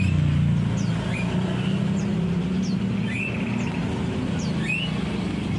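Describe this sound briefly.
Steady low rumble of motor traffic.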